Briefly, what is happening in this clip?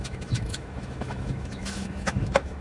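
Scattered metallic clinks and knocks of hand tools on metal as someone works under the front bumper of an old van.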